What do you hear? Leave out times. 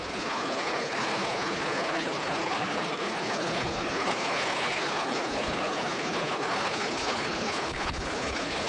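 Boeing 787 airliner's jet engines at takeoff thrust during the takeoff roll: a loud, steady rush of jet noise.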